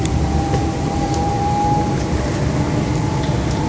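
London Midland Class 350 Desiro electric multiple unit accelerating away from a station, heard from inside the carriage: a steady rumble of wheels on track with a thin whine from the traction motors slowly rising in pitch as the train gathers speed.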